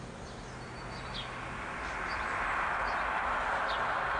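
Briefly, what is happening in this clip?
Class 390 Pendolino electric train approaching at speed.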